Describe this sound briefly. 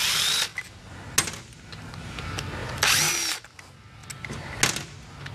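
Power drill backing out bolts in four short runs, its whine rising as it spins up each time, with sharp metal clicks between the runs.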